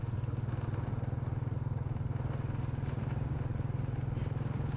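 Motorcycle engine running steadily while riding along a road, a low drone with a fast even pulse.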